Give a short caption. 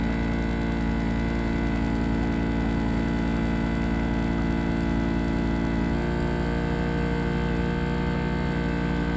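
Boat engine running steadily under way, a low drone whose tone shifts a few times.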